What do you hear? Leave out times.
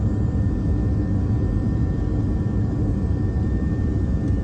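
Boeing 737-700's CFM56-7B turbofan engines running at high power, heard inside the cabin over the wing as the jet rolls down the runway for takeoff. It is a loud, steady rumble with a faint thin whine riding above it.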